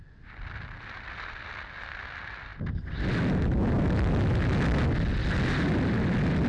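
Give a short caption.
Wind buffeting the microphone of a point-of-view camera during a parachute canopy descent, loud and steady.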